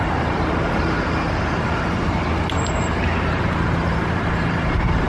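Steady hum of distant road traffic, with one light sharp click about halfway through and wind starting to buffet the microphone near the end.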